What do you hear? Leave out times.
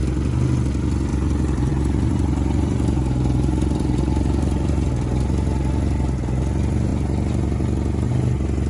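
1967 Morris Mini 850's 848 cc A-series four-cylinder engine idling steadily while warm, heard close up in the open engine bay. A very slight exhaust leak may be present, which the owner thinks minor if it is.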